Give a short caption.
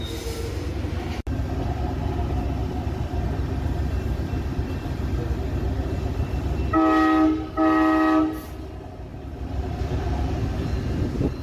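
Amtrak passenger train of Superliner cars rolling past, a steady low rumble throughout.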